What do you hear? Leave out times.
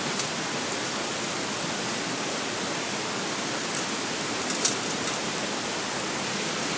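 Steady rush of a shallow stream running over rocks.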